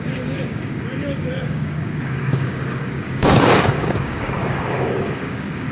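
A single loud, sharp bang about three and a half seconds in, with a short ringing tail: the start signal of a timed sprint.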